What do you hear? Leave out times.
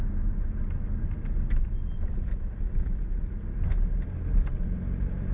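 Car driving along a road.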